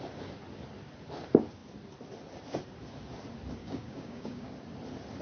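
Cloth rustling as clothes are handled and packed into a canvas tote bag, broken by a few short knocks, the sharpest about one and a half seconds in.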